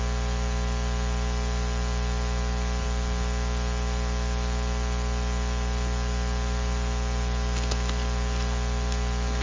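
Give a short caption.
Steady electrical mains hum with an even hiss over it, and nothing else.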